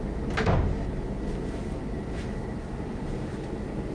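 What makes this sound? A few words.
knock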